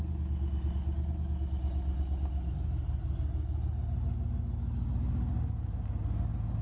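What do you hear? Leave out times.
Lowered single-cab GMC Sierra pickup's engine running at low speed as the truck creeps along, a steady deep rumble.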